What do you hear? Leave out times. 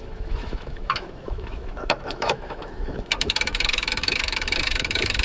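Metal clinks and knocks of a safety chain and hook being fastened at a boat trailer's bow stand.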